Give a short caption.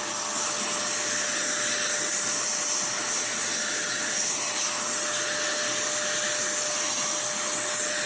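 Handheld electric air duster switched on and blowing at full power: a loud, steady rush of air over a constant motor whine and hum.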